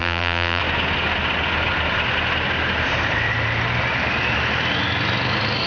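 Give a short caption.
Scania V8 truck engines running at low speed as the trucks pass close by, a steady deep sound.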